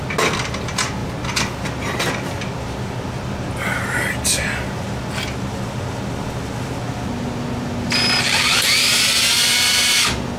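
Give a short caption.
Clicks and knocks of tools and a plastic drill-bit case being handled.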